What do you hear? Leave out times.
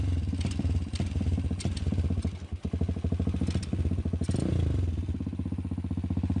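Single-cylinder four-stroke motorcycle engine running on white spirit instead of petrol.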